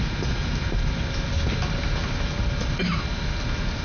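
A single cough about three seconds in, over a low steady room hum with a few faint taps.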